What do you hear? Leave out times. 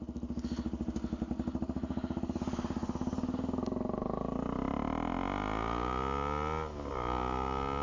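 KTM Duke 200's single-cylinder engine through a loud aftermarket Akrapovič-style full exhaust, pulling away and accelerating through several upshifts. Each gear's note climbs in pitch and drops sharply at the shift.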